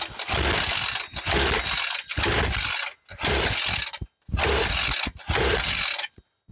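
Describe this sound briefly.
Homemade twin-cylinder 100cc two-stroke engine, built from two pocket bike engines, on its first start.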